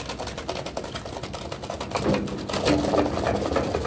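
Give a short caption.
Weima WL4 single-shaft wood waste shredder running with a steady machine hum.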